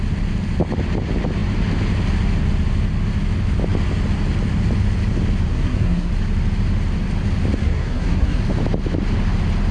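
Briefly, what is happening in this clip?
River cruise ship's engines running with a steady low drone, with wind buffeting the microphone over it.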